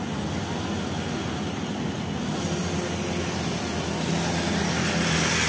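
Roadside traffic noise, steady at first, then swelling over the last few seconds as a motor vehicle passes close by.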